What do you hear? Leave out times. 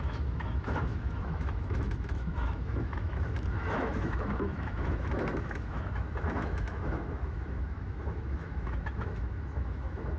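JR East E233 series 8000 subseries electric commuter train running at speed, heard from inside the driver's cab: a steady low rumble of wheels on rail with scattered clicks over the track.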